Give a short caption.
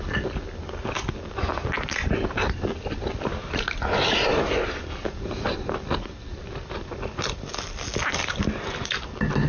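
A person chewing and crunching crispy fried pork chop, in irregular bursts of crunching and small clicks with quiet pauses between bites.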